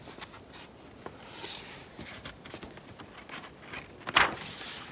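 Paper pages of a picture book being handled and turned: soft rustling and sliding, with a sharper crackle of the page flipping over about four seconds in.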